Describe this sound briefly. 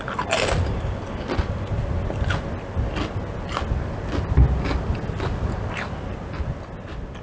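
Potato chips being bitten and chewed: a steady run of crisp crunches and cracks.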